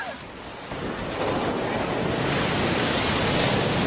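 Ocean surf breaking and washing up the shore, a steady rush of water that grows louder about one and a half seconds in.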